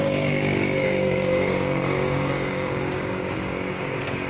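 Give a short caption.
Motor vehicle engines running and passing on a street.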